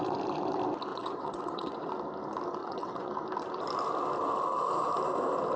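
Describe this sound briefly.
Single-serve coffee makers brewing: a stream of hot coffee pours and splashes into a glass mug over the machine's running pump.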